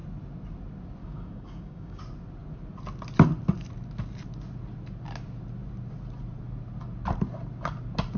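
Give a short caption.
Plastic cup of ready-to-drink latte being handled and opened at a desk: scattered clicks and knocks.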